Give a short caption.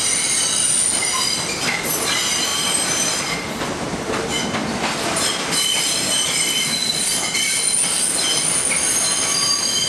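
New York City Subway train rounding a curve in the tunnel, its steel wheels squealing on the rails over a low rumble.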